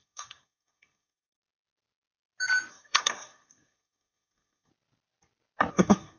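A few short clusters of clicking and knocking, about half a second in, around two and a half seconds in and again near the end, with dead silence between them.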